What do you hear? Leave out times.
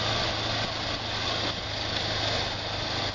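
A vehicle's engine running steadily while it drives along a rough dirt road, with road noise and small rattles throughout.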